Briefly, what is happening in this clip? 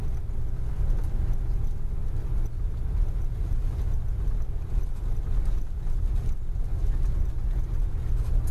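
Bus engine and tyre rumble heard inside the cabin while driving on a snow-packed road, a steady, loud low rumble.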